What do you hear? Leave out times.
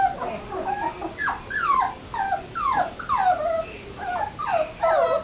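Coton de Tulear puppies whining and yipping.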